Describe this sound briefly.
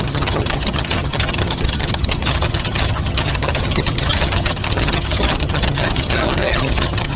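Heavy rain beating on a moving car's windshield and roof, a dense steady patter over the low rumble of the car on the wet road.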